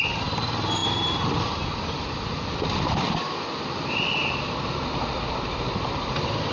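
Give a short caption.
Motorcycle engine running with steady road and wind noise, picked up by a chest-mounted action camera.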